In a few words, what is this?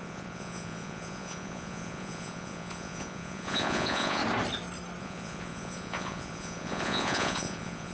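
microwave oven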